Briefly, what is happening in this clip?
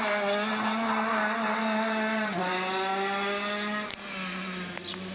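Several go-kart engines revving hard and easing off through the corners, their pitch repeatedly climbing and falling as the karts accelerate and brake, with more than one kart heard at once.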